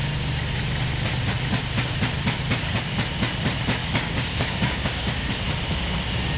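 Airbus A321neo flight deck on the takeoff roll: steady engine and rushing noise at takeoff power with a low hum. From about a second in, a run of light, evenly spaced thumps comes faster and faster as the wheels roll over the runway at gathering speed.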